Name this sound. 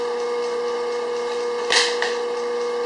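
hum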